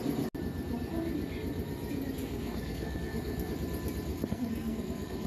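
Steady low rumble of a Nankai electric train standing at a station platform, with a faint steady whine above it. The sound drops out for an instant about half a second in, and there is a single sharp click near the end.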